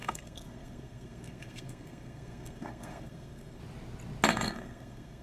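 Silver rounds in clear plastic sleeves being handled on a table: faint scattered handling sounds, with one sharper clink about three-quarters of the way through.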